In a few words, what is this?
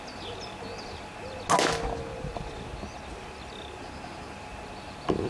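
air rifle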